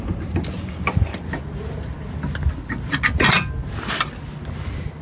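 Metal clinks and scrapes of brake pads and their retaining hardware being worked out of a VW T3 (Vanagon) brake caliper. Scattered light clicks, then a quick cluster of sharp clinks about three and a half seconds in, the loudest part, and a short scrape just after.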